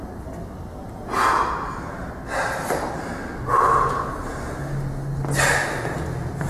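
A man breathing hard from exertion during a fast pull-up circuit, with about four loud gasping breaths a second or two apart.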